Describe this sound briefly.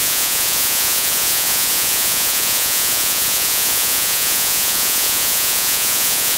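Loud, steady static hiss like white noise, strongest in the high end and unchanging throughout, with no other sound standing out of it.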